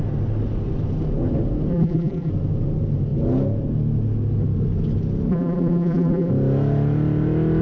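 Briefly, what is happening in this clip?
Supercharged V8 of a Saleen S197 Mustang GT heard from inside the cabin at speed on a road course, the engine note climbing steadily as the car accelerates.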